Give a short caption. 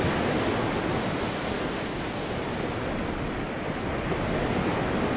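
Ocean-waves sleep sound.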